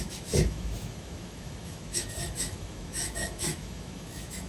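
Light scratching strokes of a pencil on paper as lines are traced softly: one stroke just over half a second in, then two quick runs of short strokes about two and three seconds in.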